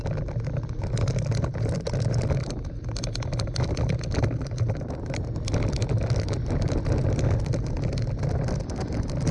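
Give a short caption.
Wind rushing over a GoPro microphone mixed with gravel-bike tyres rolling on a dirt road.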